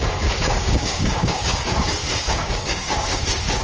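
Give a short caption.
West Country class 4-6-2 steam locomotive 34067 Tangmere working hard as it pulls a train away: a rapid rhythmic exhaust beat with steam hiss, growing louder as it comes past.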